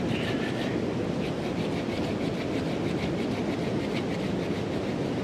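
A fast river rushing as a steady noise, with a wood campfire crackling over it in many small pops and a sharper snap right at the start.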